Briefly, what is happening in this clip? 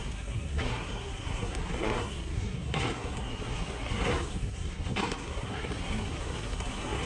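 Mountain bike riding through a dirt jump line.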